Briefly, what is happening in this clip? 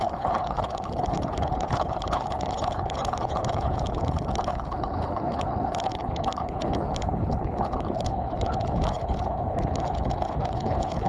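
Mountain bike ride noise picked up by a handlebar-mounted camera rolling over a dirt trail.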